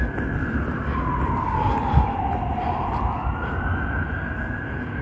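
A siren wailing, its pitch slowly falling and rising again about once every four to five seconds.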